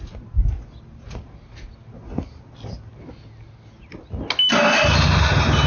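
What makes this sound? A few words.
outboard motor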